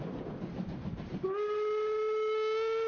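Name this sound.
steam whistle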